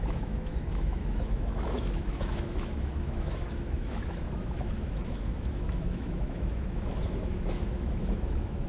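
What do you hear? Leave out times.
Wind rumbling steadily on the microphone, with water lapping at a small boat's hull and a few faint taps.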